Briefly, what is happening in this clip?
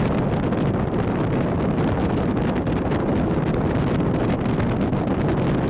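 Loud, steady wind noise on the microphone of a bowrider motorboat running at about 40 mph, mixed with the boat's engine.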